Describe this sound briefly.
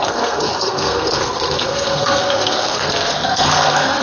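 Sliced onions sizzling steadily in hot oil in a metal karahi, with a metal spatula scraping and clicking against the pan as they are stirred.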